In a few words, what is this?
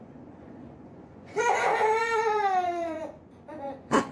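child voice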